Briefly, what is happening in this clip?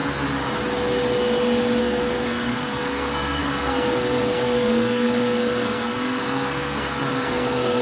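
Bissell Lift-Off Revolution upright vacuum cleaner running on a rug while pushed back and forth: a steady motor whine over rushing air.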